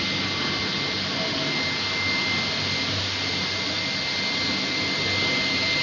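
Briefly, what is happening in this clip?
Industrial dust-collector vacuum running steadily, a loud even rushing with a constant high whine.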